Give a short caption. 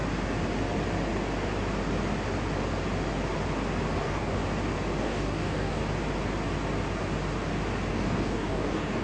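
Steady, loud machinery din of an industrial plant: an even rushing noise over a low hum.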